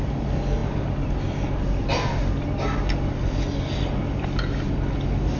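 Close-miked mukbang eating sounds: wet chewing and slurping of hotpot food, with a few short noisy sounds (the strongest about two seconds in) and light clicks of chopsticks and spoon on dishes, over a steady low hum.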